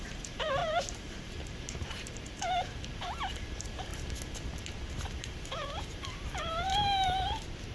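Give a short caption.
Very young Shiba Inu puppies giving faint, high squeaks and whimpers: a handful of short wavering cries.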